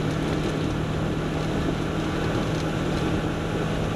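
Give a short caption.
Off-road utility vehicle driving at a steady speed on a gravel trail: the engine holds a constant drone under an even rush of tyre and wind noise.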